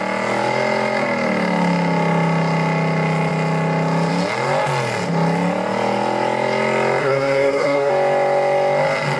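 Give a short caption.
Pickup truck's engine held at high revs through a burnout, its rear tyres spinning on the pavement.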